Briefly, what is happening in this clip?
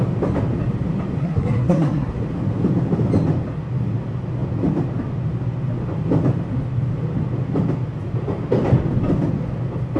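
Running sound inside a JR West 227 series electric train car: a steady low rumble with the wheels clicking over rail joints.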